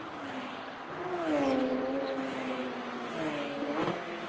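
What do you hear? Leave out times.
Several sports cars on a race track accelerating hard toward and past the listener.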